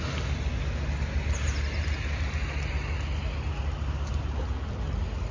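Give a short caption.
A car passes on the wet road: engine hum and tyre hiss on wet asphalt build up.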